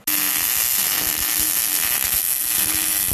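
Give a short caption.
MIG welder arc crackling and hissing steadily as it lays a bead on steel tubing, with a few brief breaks where the trigger is released.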